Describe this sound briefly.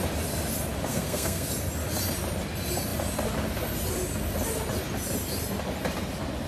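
Freight train cars, covered hoppers and tank cars, rolling past at close range: a loud, steady rumble of steel wheels on rail with frequent clicks and clatter throughout.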